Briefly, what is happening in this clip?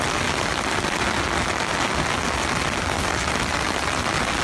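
Steady hiss of heavy rain and rushing floodwater from storm runoff pouring through roadside ditches and down a spillway.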